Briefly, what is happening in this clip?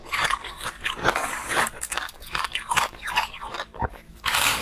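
Frosty, foamy-textured ice being bitten and chewed: a dense, irregular run of crisp crunches and crackles that never lets up.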